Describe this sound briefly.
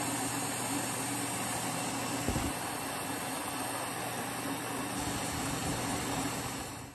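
Crimped-steel wire cup brush spinning in a drill press while a bolt turned in a cordless drill is pressed against it to clean it: a steady motor whir with a bright hiss of wire on steel.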